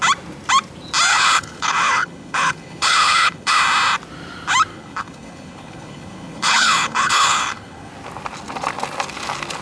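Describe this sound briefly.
Hamsters squeaking.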